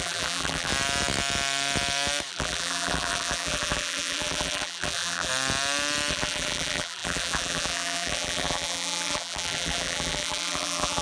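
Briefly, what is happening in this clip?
A two-stroke Stihl chainsaw cutting through a eucalyptus log.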